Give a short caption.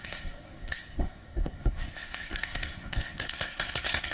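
Scattered clicks and thumps.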